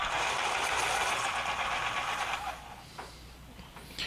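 Felt-tip pen scratching on paper while writing, a run of quick strokes lasting nearly three seconds, then one short stroke.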